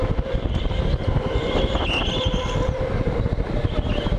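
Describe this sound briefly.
Electric go-kart motor whining, the pitch rising and falling as the kart speeds up and slows for corners, over a steady rumble of the chassis and wind. Tyres squeal briefly several times in the turns.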